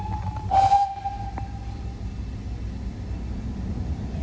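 Steam locomotive's whistle blowing a short, loud blast about a second in, with a tail of the note fading out, over the steady low rumble of the train running slowly and a few sharp knocks.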